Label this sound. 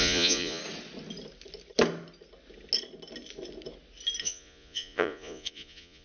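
glass bottle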